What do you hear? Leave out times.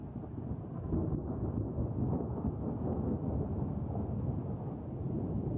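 A long roll of thunder.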